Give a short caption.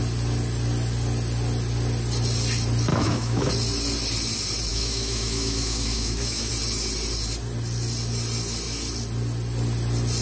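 Bench-motor wire wheel spinning with a steady hum while a water-pump bolt is held against it, the wire bristles scrubbing off grime and rust with a hiss.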